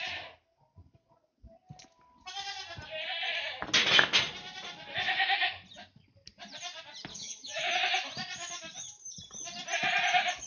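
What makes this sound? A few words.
livestock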